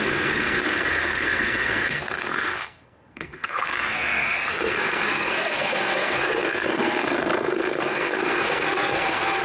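Cordless drill with an 11 mm bit boring holes through the shell of a skydiving helmet. It stops briefly about three seconds in, then starts again and runs on.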